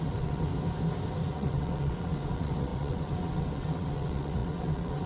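Hot air rework station blowing steadily through a narrow nozzle onto a small surface-mount component, heating its solder at 370 °C to desolder it: a constant rush of air with a low hum.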